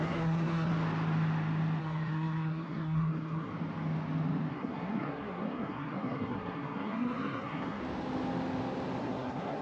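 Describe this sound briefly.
Road traffic on a street.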